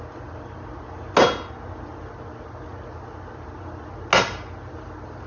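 An egg tapped twice against the rim of a pan to crack its shell, about three seconds apart: each tap a sharp knock with a brief ring from the pan.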